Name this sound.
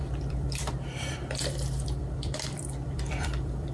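kitchen utensils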